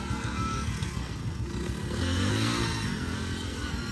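Motorcycle engines running rough and labouring in mud, one revving up about two seconds in and easing back down, while towing a stuck Royal Enfield Bullet.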